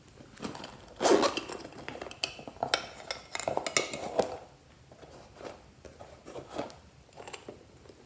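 Handling noises from a soft plastic bear-shaped toy case being opened and rummaged in: a dense run of scrapes, rustles and small clicks over the first half, loudest about a second in, then a few scattered taps.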